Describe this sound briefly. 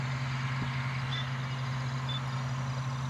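Diesel locomotive of a sugarcane tramway running as it slowly approaches hauling cane bins.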